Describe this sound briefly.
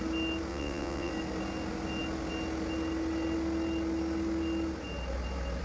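A Liebherr LTM 1800 mobile crane's diesel engine running under load while the boom slews, with steady hums that shift in pitch.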